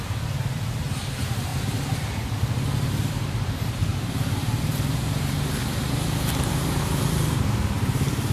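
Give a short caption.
Steady low drone of an engine running, holding an even pitch with no change in speed.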